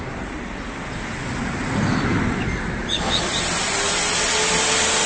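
Outdoor ambience with a few small birds chirping, and a hissing rush that grows louder from about a second in and cuts off abruptly near the end.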